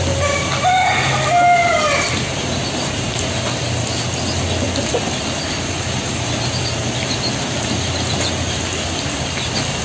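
A rooster crows once, about half a second in: a single call of several held notes lasting under two seconds, the last one falling. After it, only a faint steady background.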